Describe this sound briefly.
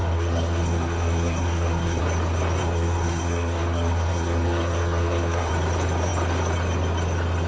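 Truck-mounted borewell drilling rig running steadily while drilling, its engine-driven machinery giving an even, deep hum with a constant rush as mud, water and cuttings are blown out of the borehole.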